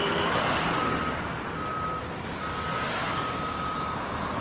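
A vehicle's reversing alarm beeping four times at one steady high pitch, starting about half a second in, over a steady rumble of engines and road traffic.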